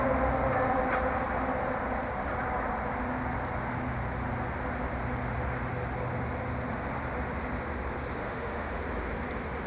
Sloneczne lake, Szczecin, Poland
Sloneczne lake in the night.